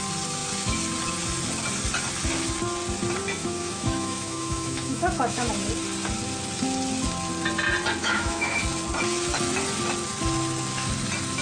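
Curry leaves and a tempering of mustard seeds, dals and chillies frying in a little oil in an aluminium kadai: a steady sizzle and crackle, with a perforated metal ladle scraping and tapping the pan as it stirs.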